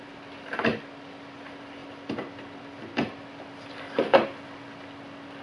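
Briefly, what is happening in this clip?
A cardboard box knocked and scraped at irregular intervals by a groggy pet clambering on its torn top, after anaesthesia, with a steady low hum underneath.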